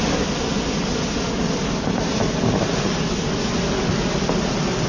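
Hot air balloon's propane burner firing, a steady rushing noise.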